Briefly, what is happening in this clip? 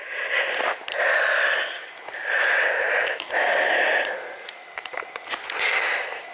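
Footsteps on a dry dirt path: irregular crunches and scuffs throughout, with the walker's breathing.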